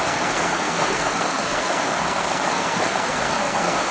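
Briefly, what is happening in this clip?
A creek running over rocks, a steady, unbroken rush of flowing water.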